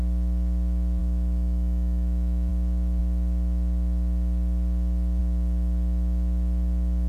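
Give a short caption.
Steady electrical mains hum: a strong low buzz with a row of fainter higher tones above it, unchanging throughout.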